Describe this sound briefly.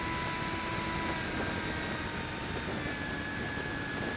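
RC Zephyr V-70 model plane in flight, heard from a camera on its wing: the motor gives a steady whine that steps down and back up in pitch a few times as the throttle changes.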